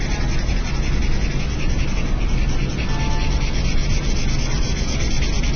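Marker tip scrubbing quickly back and forth on a paper worksheet, shading in a box: a continuous scratchy rubbing made of many rapid strokes.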